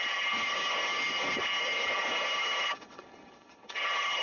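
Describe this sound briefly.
Electric pressure washer running with a steady high whine as it sprays rinse water.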